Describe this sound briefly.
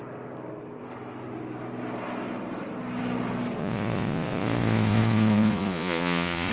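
Avro Lancaster bomber's four Rolls-Royce Merlin piston engines droning in a low flypast.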